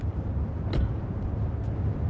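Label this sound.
car door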